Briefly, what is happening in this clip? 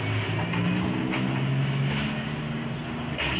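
Scattered knocks and rustles of things being handled close by.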